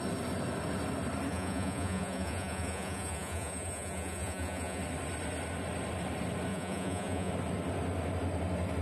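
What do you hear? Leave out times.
Oncoming WDG4 diesel locomotives passing close by on the next track, heard from a moving train.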